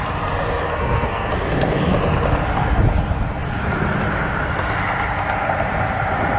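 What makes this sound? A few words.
wind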